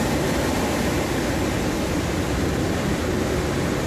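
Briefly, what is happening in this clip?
Rough ocean surf breaking along a sandy shore ahead of a typhoon: a steady, dense roar of breaking waves, strongest in the low end, gently swelling and easing in loudness.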